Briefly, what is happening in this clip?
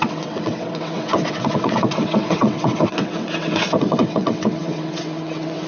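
Small taps, rubs and paper rustles as self-adhesive black lining is pressed into a wooden box and its white backing paper is handled, over a faint steady hum.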